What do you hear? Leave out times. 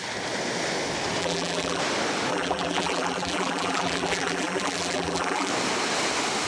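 Ocean surf washing onto the shore, with wind buffeting the microphone.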